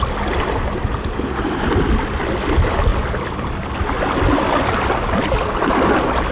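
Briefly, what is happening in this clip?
Small sea waves lapping and splashing against shoreline rocks, a steady wash of water with a few low thumps now and then.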